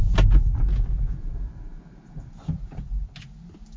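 Low rumble inside the cabin of a slowly rolling Tesla Model 3, dying away as the car slows almost to a stop, with a few light clicks.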